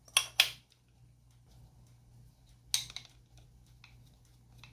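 Sharp clicks and knocks of the small plastic and metal parts of a trunk pull-down motor being handled and fitted together: two close together about half a second in and another about three seconds in, with a few faint ticks between.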